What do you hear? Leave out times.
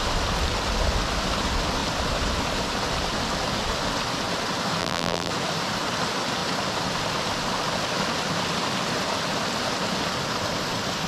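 Small mountain stream running over rocks: a steady rush of water.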